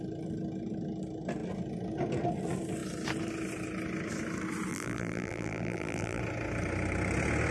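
Heavy diesel engine running steadily, growing louder and deeper from about six seconds in.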